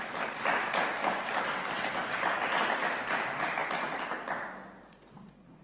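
Applause, dying away about four and a half seconds in.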